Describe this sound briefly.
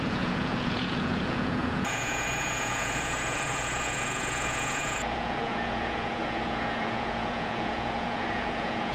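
Machine-shop machinery running steadily: a low drone.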